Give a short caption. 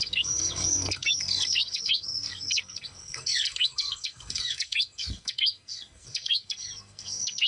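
Bar-winged prinia (ciblek) singing.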